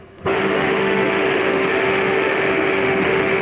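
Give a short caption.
Pesa Dart (ED161) electric multiple unit humming steadily close by: an even noise with a constant tone in it, no rising or falling pitch.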